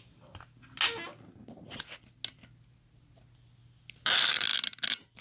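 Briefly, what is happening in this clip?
Handling noise from small brass lock parts on a wooden pinning tray.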